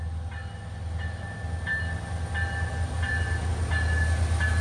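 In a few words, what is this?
freight train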